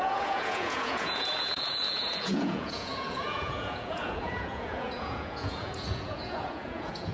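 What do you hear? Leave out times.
Basketball being dribbled and bouncing on a hardwood gym floor during a game, under continuous shouting and chatter from players and spectators, echoing in a large gymnasium.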